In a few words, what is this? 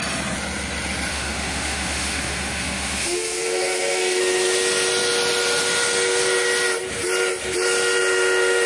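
steam whistle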